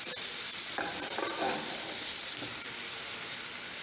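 Chopped onion, capsicum and carrot sizzle in hot oil in a nonstick frying pan while they are stirred with a silicone spatula. There are a few short scrapes of the spatula about a second in.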